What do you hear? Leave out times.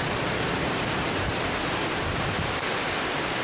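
A strong gust of storm wind rushing through the trees: a steady, even rush of noise.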